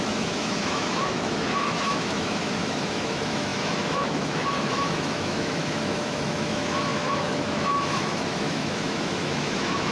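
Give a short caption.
An instant noodle processing line running, with a steady machinery din and a faint held tone.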